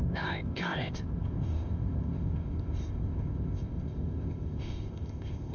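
Steady low road rumble inside a moving car's cabin, with a few short wet sounds of a corgi licking at a plastic cup.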